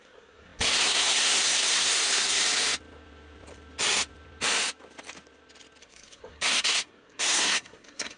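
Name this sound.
welder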